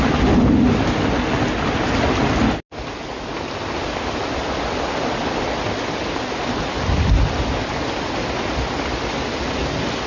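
Steady rain falling, with a low rumble about half a second in and another past the middle. The sound drops out for an instant about two and a half seconds in.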